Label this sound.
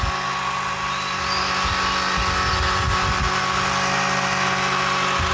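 toy motor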